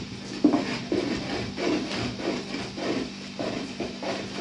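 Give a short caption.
Long, thin wooden rolling pin rolling out flatbread dough on a floured wooden board.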